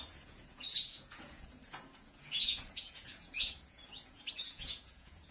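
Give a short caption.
Small aviary birds chirping: short, high, rising chirps.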